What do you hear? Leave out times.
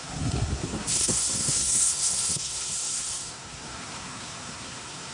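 Handling knocks.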